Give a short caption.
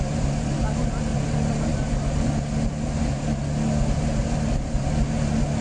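Porsche Carrera GT's 5.7-litre V10 idling steadily.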